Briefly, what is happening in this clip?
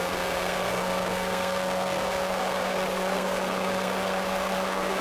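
Motorcycle engine running at a steady cruise.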